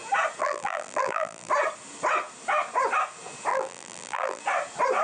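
Dog barking at a vacuum cleaner in a quick, steady run of short barks, about three a second.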